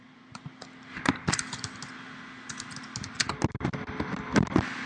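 Typing on a computer keyboard: irregular keystroke clicks in quick clusters, over a faint steady hum.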